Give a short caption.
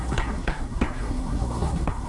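Chalk tapping and knocking against a chalkboard as words are written.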